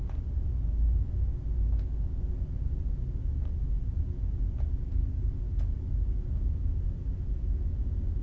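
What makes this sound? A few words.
rumble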